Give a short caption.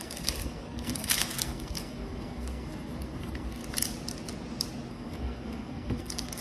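Plastic wrapping on a sealed trading-card package crinkling in irregular bursts as it is torn open by hand.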